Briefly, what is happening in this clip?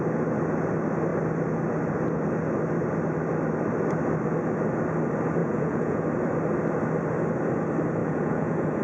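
Steady cabin noise of an Airbus A320 in flight, heard from a window seat over the wing: engine drone and rushing air with a steady low hum.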